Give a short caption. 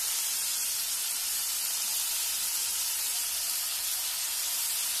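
Mixed vegetables sizzling in hot olive oil in a nonstick wok as they sauté.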